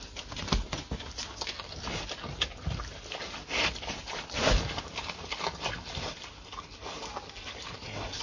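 Pet pig eating pumpkin scraps off the floor, nosing through cardboard and packaging: irregular crunching, rustling and clicks, with a couple of louder knocks about three and a half and four and a half seconds in.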